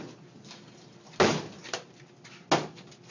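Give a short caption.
A refrigerator being smashed apart with hard blows: five loud crashing impacts at uneven intervals, the first trailing off longer than the rest.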